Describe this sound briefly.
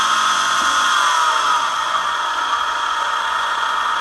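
A 48-volt, 750-watt electric motor on a homemade friction-drive e-bike, running its skateboard-wheel roller against the bicycle tyre with a steady whine. The pitch falls and rises several times as the throttle is varied.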